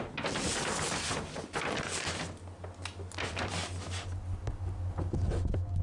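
A paper map rustles and crackles as it is handled, then a string of light taps and clicks follows, over a low steady hum.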